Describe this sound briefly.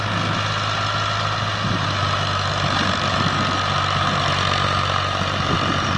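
Al Ghazi 480 tractor's diesel engine running steadily under load as it drives a rotavator through dry soil.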